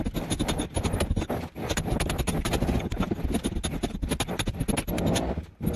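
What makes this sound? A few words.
hammer and chisel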